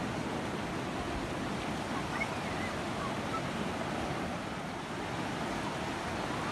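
Surf: small waves breaking and washing up a sandy beach, a steady rushing wash.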